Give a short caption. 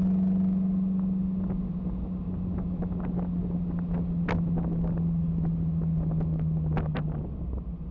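1969 Alfa Romeo Spider 1750 Veloce's twin-cam four-cylinder engine, fed by Weber carburettors, pulling the car along the road.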